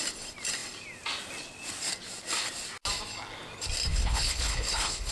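Rake tines scraping through dry thatch and grass in quick repeated strokes. A low rumble joins about four seconds in.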